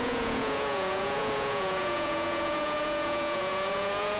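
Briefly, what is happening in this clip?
RC model airplane's motor and propeller heard from the onboard camera, a steady whine over wind rush.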